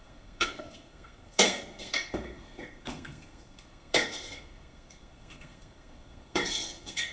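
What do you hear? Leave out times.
Kitchenware clinking and knocking now and then: about five separate short clatters, some with a brief ring.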